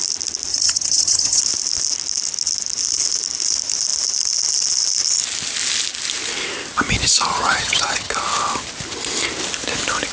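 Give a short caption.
ASMR sponge sounds close to the microphone.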